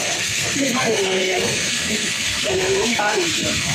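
People talking in the background, with a short murmur about a second in and another near three seconds, over a steady hiss.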